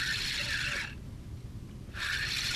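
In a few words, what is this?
fishing reel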